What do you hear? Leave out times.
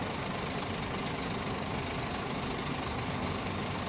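Scania G460 truck's six-cylinder diesel running steadily at low speed, heard from inside the cab as the truck creeps forward.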